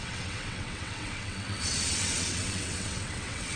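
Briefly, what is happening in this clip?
Cars of a loaded CSX coal train rolling past.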